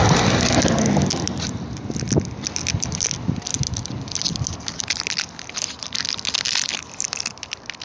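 Irregular crinkling and crackling close to the microphone from a lollipop in its plastic wrapper being unwrapped and handled.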